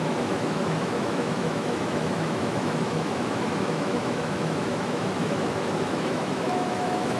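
Clear stream water babbling and rushing steadily over rocks, an even continuous noise. A faint, steady high tone joins near the end.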